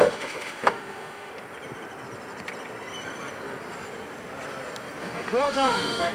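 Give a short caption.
Radio-controlled monster trucks racing down a dirt track over ramps, heard from a distance over steady outdoor noise.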